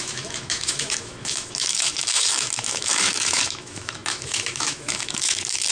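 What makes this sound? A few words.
foil wrapper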